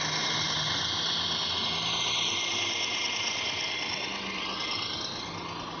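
Radio-controlled scale model tractor-trailer truck driving past, its electric drive whining with a pitch that slides down and then back up, over the steady noise of a busy exhibition hall.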